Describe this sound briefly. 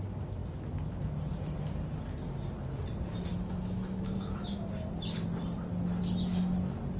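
Seven-week-old Labrador retriever puppies playing on a concrete floor: scattered sharp clicks of claws and toys, with short high chirps throughout over a steady low hum.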